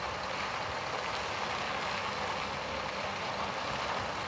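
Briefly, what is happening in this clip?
Scania R560 hooklift truck's V8 diesel running as the truck manoeuvres slowly on gravel.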